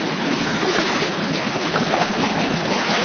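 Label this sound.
swimmer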